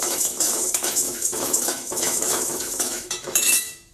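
Metal spoon stirring and scraping dry toor dal, chana dal and raw rice around a metal kadai while they dry-roast, a steady clatter of grains and spoon against the pan. The stirring stops suddenly near the end.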